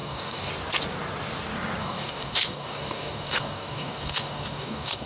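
Gerber Bear Grylls folding knife blade shaving a wooden stick: about seven short, sharp scraping strokes roughly a second apart, the last the loudest.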